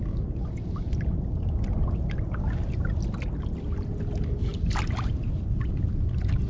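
Water lapping and splashing against a kayak's hull in many small irregular slaps, under a steady low rumble.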